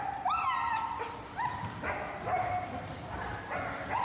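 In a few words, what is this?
dog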